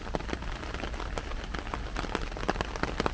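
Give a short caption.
Heavy rain falling on an umbrella overhead: a dense, irregular patter of sharp drop hits over a steady hiss of rain on the forest and the wet boardwalk.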